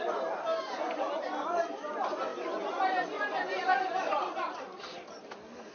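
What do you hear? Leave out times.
Several people talking at once, an overlapping chatter of voices that dips somewhat quieter.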